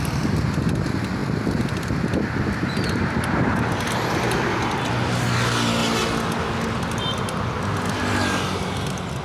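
Road traffic noise heard from a moving bicycle, with wind rumbling on the phone's microphone. A motor vehicle engine hums steadily as it passes about halfway through. The sound cuts off suddenly near the end.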